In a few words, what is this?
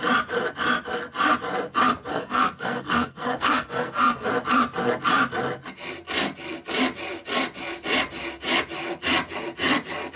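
file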